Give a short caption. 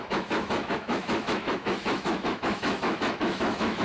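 BR Standard Class 4MT 2-6-0 steam locomotive working hard.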